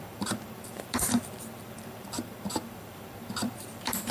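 Scattered light plastic clicks and taps, two sharper ones about a second in and near the end, from a felt-tip marker tapping and drawing on the small rocker switches of a USB hub.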